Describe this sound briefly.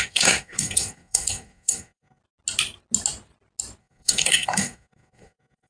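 Irregular clicking of a computer keyboard and mouse: single sharp taps and short quick runs of clicks, with brief pauses between them.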